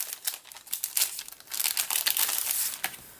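Crinkling of a clear plastic packaging sleeve being handled as sticker sheets are taken out, dying away near the end.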